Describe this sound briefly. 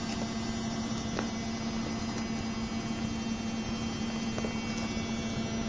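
Steady low electrical hum with a faint whine above it, broken by a few faint isolated clicks.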